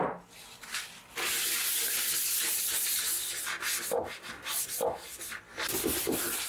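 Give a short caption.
Gloved hand rubbing a pad over the wood of an old wooden suitcase in long runs of back-and-forth scrubbing strokes.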